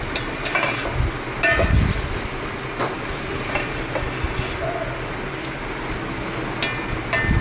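Spatula stirring chopped okra in an aluminium pot, scraping and clinking against the metal several times with brief ringing, over a steady low sizzle of the vegetables frying on a slow flame.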